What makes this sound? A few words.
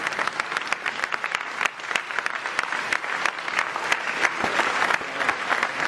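applause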